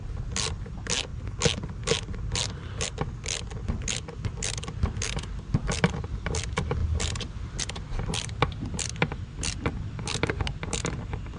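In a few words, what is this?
ratchet wrench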